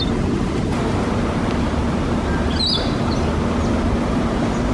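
A bird giving short high chirps, twice, about three seconds apart, over a steady low background noise.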